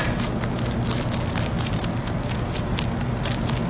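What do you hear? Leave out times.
Rabbit chewing a fresh lemongrass blade close to the microphone: rapid, irregular crunching clicks over a steady low background hum.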